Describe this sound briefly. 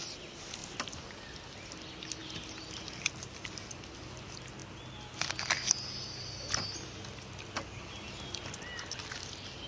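Knife and hands working a sturgeon's carcass on a metal tray as it is gutted: irregular sharp knocks and clicks, some louder than others. Short bird chirps sound a few times in the background.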